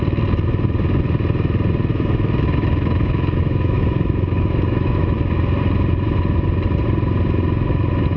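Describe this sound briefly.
Kawasaki KLR dual-sport motorcycle's single-cylinder engine running steadily at cruising speed, with steady wind and road noise.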